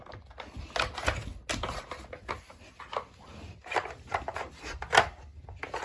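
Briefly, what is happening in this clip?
Plastic treat-puzzle toy (Nina Ottosson MultiPuzzle) clacking and knocking as a German Shepherd nudges its turning disc and pieces with her nose: irregular clicks and knocks, a few louder ones, with some scraping in between.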